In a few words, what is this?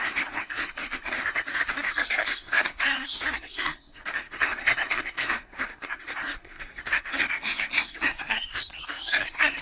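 waterfowl flock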